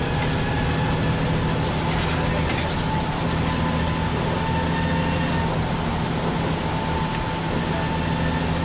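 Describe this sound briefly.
A 2020 MAN Lion's City Ü (A20) city bus under way: a steady low drone from the diesel engine and Voith automatic gearbox, with whining tones that drift slowly up and down in pitch.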